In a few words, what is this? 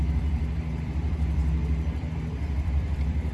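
diesel locomotive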